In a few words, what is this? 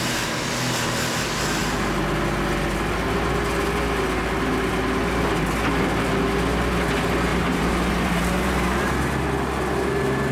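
excavator engine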